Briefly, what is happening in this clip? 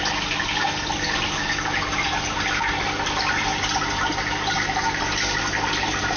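Fish tank water circulating: a steady trickling and bubbling with many small drips and pops, over a steady low hum from the tank's equipment.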